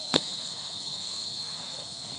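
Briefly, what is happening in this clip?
Crickets chirring in a steady, high, even tone.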